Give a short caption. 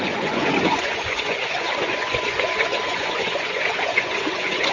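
Shallow stream running over rocks, a steady rushing and trickling of water.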